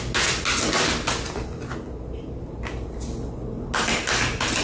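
A deck of tarot cards being shuffled by hand: a run of quick papery strokes in the first second, a quieter stretch, then another run of strokes from about four seconds in.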